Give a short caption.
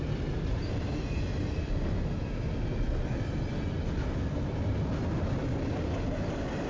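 Double-stack intermodal freight train rolling past at close range: a steady, loud rumble of wheels on rail and container cars going by.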